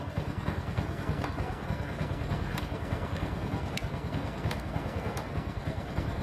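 Sharp knocks every second or so, a heavy knife striking through a large fish onto a cutting block, over a steady low rumble.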